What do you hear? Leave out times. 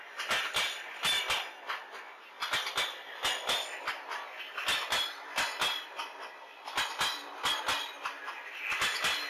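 Passing passenger train.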